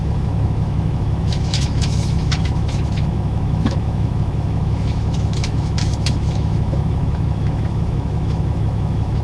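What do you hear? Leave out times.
Semi-truck's diesel engine idling steadily, heard from inside the cab.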